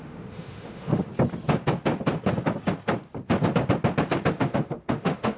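Rapid hammer blows on the thin aluminium hull of a Sportspal canoe, several a second, beating the crushed skin back into shape. The hammering starts about a second in.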